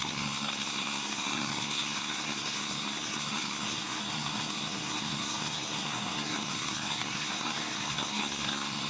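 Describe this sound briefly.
Zlin Z-526 F's inverted six-cylinder air-cooled engine idling steadily on the ground with the propeller turning, during its pre-take-off engine check.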